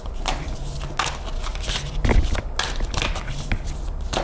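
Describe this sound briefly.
A deck of tarot cards being shuffled by hand: a quick, irregular run of swishes and taps.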